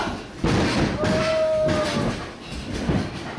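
Thuds of wrestlers moving on the ring mat, mixed with shouting voices and one long held yell about halfway through.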